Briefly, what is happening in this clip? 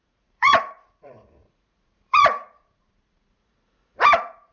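Border Collie barking.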